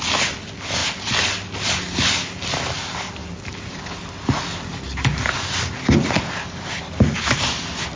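A hand squeezing and pressing crumbly wheat-flour dough in a plastic bowl as water is worked in: soft, irregular scrunching strokes about twice a second, with a few sharper taps against the bowl.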